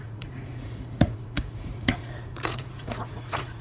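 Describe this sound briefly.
Bone folder creasing the scored fold of a cardstock card base: a handful of light taps and short scrapes of tool and paper on the cutting mat, over a faint steady hum.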